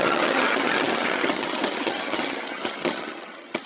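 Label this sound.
fireworks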